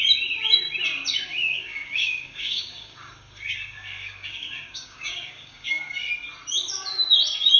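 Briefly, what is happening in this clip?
Songbirds chirping busily and without pause.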